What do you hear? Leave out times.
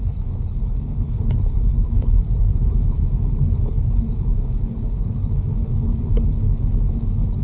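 Car cabin noise while driving: a steady low rumble of engine and tyres inside the car, with a few faint clicks.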